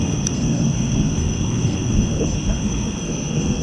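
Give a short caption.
Distant thunder rumbling low and unevenly, over a steady chorus of night insects holding two high pitches.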